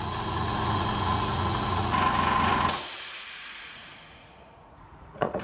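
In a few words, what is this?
tyre inflator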